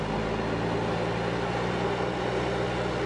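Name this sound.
backhoe loader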